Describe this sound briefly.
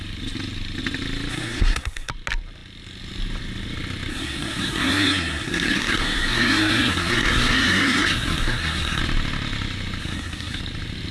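Off-road trail motorcycle engine running and revving up and down in repeated bursts while riding a rough trail.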